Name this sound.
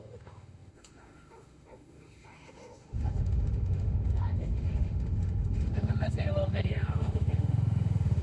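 tuk-tuk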